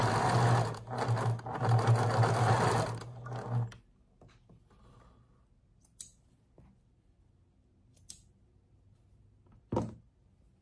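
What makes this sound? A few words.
sewing machine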